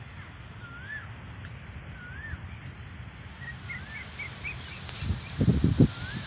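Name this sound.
bird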